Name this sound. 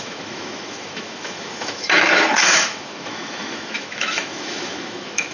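metal file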